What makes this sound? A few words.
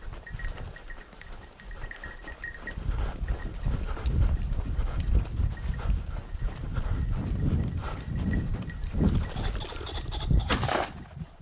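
shotgun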